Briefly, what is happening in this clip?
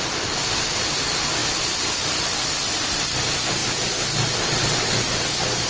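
Corded electric drill spinning a sanding disc against a truck door, grinding down cured two-part epoxy filler in old mirror-mount holes. A loud, steady motor whine with the hiss of the abrasive on the door.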